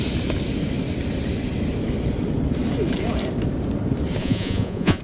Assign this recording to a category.
Sound effects > Objects / House appliances